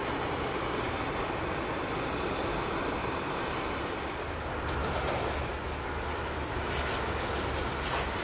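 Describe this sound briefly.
Jet airliner engine noise: a loud, steady rush over a low rumble.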